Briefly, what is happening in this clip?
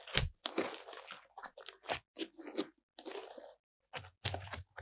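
Glossy slime being pressed, folded, squeezed and stretched by hand, giving sticky crackles and pops in irregular bursts with short gaps between them.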